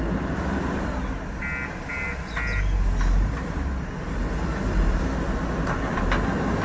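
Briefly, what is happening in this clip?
JCB 4DX backhoe loader's diesel engine running with a steady low rumble.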